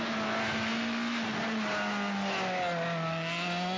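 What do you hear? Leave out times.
Rally car engines running at high revs as cars race past, the engine note rising, holding and falling with gear changes.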